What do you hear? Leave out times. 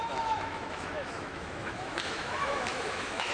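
Youth ice hockey game in play: sharp clacks and thuds of sticks, puck and boards come through repeatedly. Under them run a steady scrape of skates on the ice and indistinct shouting voices in the rink.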